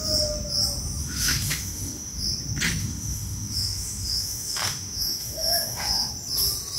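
Crickets chirping in a steady, high, pulsing trill, with a few faint clicks.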